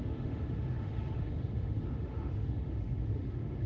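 Passenger train's ICF coaches rolling past on the rails, a steady rumble of wheels on track, with faint brief high squeals now and then.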